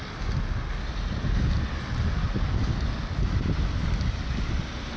Soundscapes > Urban
Car with studded tires recorded on phone
Car, passing, studded, tires